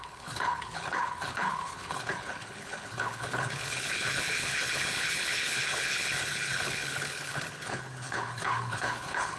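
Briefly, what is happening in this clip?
Bicycle drivetrain turned by hand on a workstand: the chain runs over a single 1x chainring and the rear cassette, with several clusters of clicks while the cranks are turned.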